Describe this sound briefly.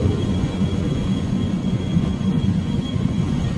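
Steady rushing, engine-like noise, resembling a jet engine, with a thin high tone and faint wavering pitches over it.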